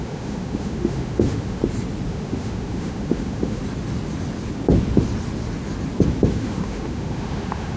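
Marker pen writing on a whiteboard: faint, scattered taps and short strokes of the felt tip on the board.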